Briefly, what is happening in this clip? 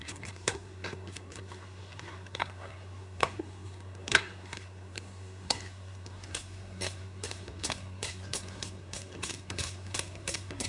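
A wire balloon whisk strikes the sides of a stainless steel bowl as whipped cream and meringue are mixed by hand. It starts as scattered metallic clinks while the meringue is scraped in from a saucepan.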